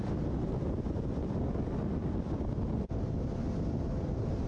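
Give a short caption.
Harley-Davidson Ultra's V-twin engine running at highway speed under wind rush.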